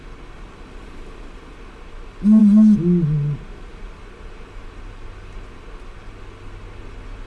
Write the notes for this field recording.
Blakiston's fish owl ... three birds present ... the calls are a duet ... male 1 3 ... female 2 4 ... or male 1 2 ... female 3 4 ... at 05:10 one bird flies off and the separate parts of the duet can be heard ... extremely cold and frequent snow showers ... Teling ProDAT 5 to Sony Minidisk ... just so fortunate to record any of this ...